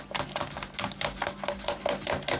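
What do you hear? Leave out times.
Pink plastic spatula stirring and scraping thick hair-dye cream against the sides of a plastic bowl.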